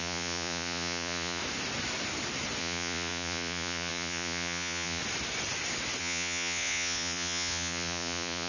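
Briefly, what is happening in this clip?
Sandblaster nozzle blasting a loud, steady hiss of compressed air and grit, stripping rust off an excavator's hydraulic cylinder casing.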